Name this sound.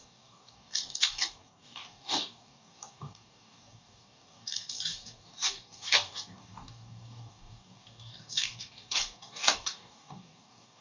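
card pack wrapper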